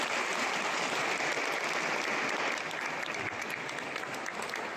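Congregation applauding: dense clapping for about three seconds that then thins out into scattered individual claps.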